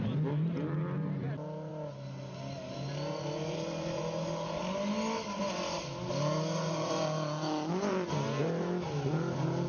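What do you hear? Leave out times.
Lada 2107 rally car's four-cylinder engine driven hard on loose dirt, its pitch repeatedly climbing under full throttle and dropping sharply at gear changes and lifts, several times.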